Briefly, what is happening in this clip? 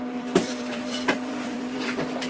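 Dell PowerEdge R710 server's cooling fans running with a steady hum.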